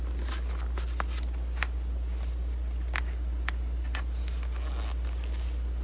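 Thick sheets of a 6-inch scrapbook paper pad being handled and flipped: a string of sharp, crisp snaps and ticks of the card, then a brief rustle about five seconds in, over a steady low hum.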